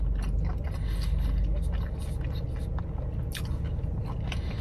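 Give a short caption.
A man chewing a mouthful of a Whopper topped with candied bacon, bacon jam and crispy onions: wet chewing with many small crunches and clicks.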